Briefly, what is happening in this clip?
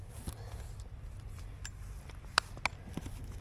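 Scattered clicks, knocks and scrapes of a camera being picked up and handled, over a low steady rumble.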